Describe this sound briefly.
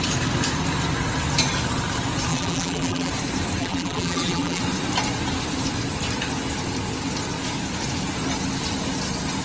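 Egg-coated tikkis frying in a shallow pool of hot oil on a large flat iron tawa, a steady sizzling hiss with a low steady hum underneath.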